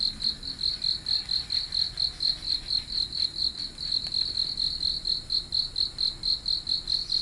Early in the morning, At the lake, Insects sounds
Binaural recordings, Sony PCM D50